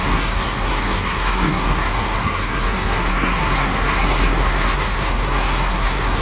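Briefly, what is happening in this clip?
Diesel engine of a truck-mounted crane running steadily, driving the hydraulic crane as it lifts a boat, with a strong low hum.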